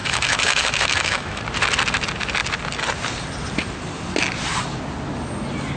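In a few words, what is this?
cat food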